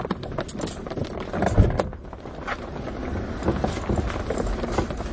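Heavy rain pelting a car, a dense, irregular patter of drops hitting the roof and glass, with a couple of louder knocks.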